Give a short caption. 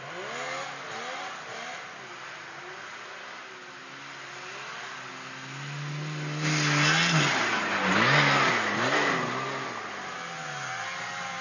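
Snowmobile engine revving up and down as it runs at and over a snow jump.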